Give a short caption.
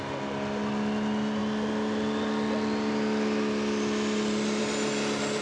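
4x4 modified pulling truck's engine running flat out under load as it drags the pulling sled.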